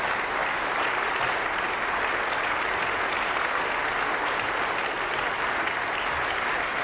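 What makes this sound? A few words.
audience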